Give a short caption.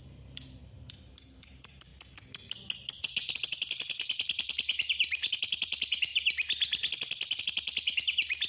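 Lovebird calling.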